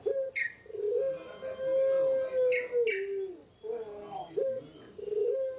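Collared dove (puter) cooing, the long-drawn coo sought in pelung doves: twice, a short note leads into a long held note that drops away at its end.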